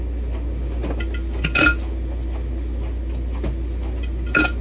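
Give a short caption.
Metal tongs clinking against a large glass jar as sliced vegetables are lifted in, in irregular sharp clinks with a brief glassy ring, some coming in quick clusters.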